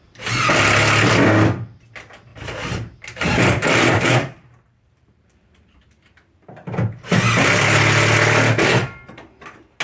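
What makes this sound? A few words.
drill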